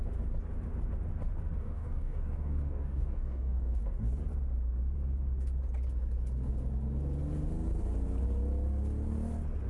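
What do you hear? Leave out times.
2001 BMW 330Ci's 3.0-litre straight-six heard from inside the cabin, running through stainless long-tube headers and a Magnaflow exhaust, over a steady low drone.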